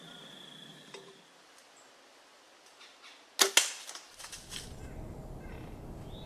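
A bow shot: one sharp crack of the bow and arrow a little after halfway, with a few quick clicks right after, as the deer bolts. A low rumbling noise then takes over.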